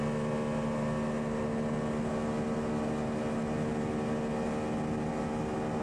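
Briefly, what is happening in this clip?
Motorboat engine running steadily at speed while towing a banana boat, with the rush of water from the wake underneath.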